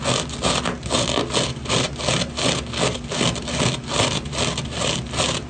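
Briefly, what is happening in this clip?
Soapy sponges squeezed and rubbed by hand in a sink of foamy water.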